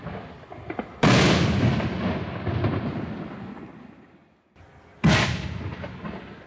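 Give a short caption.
Consumer 5-inch canister shells from a 24-shot fireworks cake.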